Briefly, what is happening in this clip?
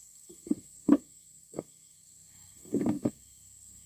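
A steady high-pitched trill of crickets runs throughout.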